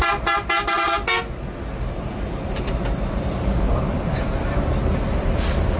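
A vehicle horn sounds in about five quick toots just after the start, over the steady low rumble of a moving Scania coach's engine and road noise.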